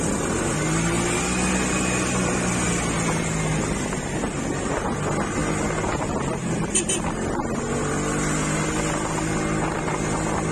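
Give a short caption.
Motorcycle engine running while riding.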